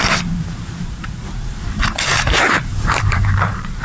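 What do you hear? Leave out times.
Paper and card rustling and crinkling as a papercraft model metro train is handled and slid over a fabric bedspread, in scattered uneven bursts.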